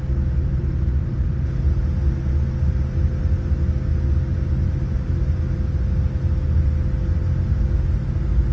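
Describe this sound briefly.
Steady low rumble and hum inside the cabin of a Boeing 787 airliner taxiing on the ground, its engines at low thrust, with a few constant droning tones over the rumble.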